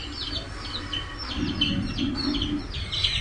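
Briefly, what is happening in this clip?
Chickens peeping.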